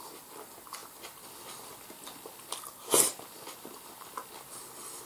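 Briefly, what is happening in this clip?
A person quietly chewing a mouthful of beef cream stew.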